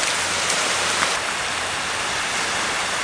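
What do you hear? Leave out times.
A steady rushing hiss of light surf and breeze at the shoreline.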